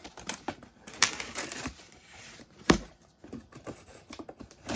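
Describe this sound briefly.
A shipping box being opened by hand: irregular clicks, scrapes and rustles of tape and flaps.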